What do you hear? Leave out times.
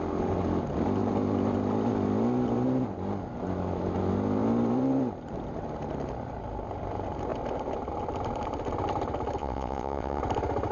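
Honda CRF450X's single-cylinder four-stroke engine running under load on a dirt climb.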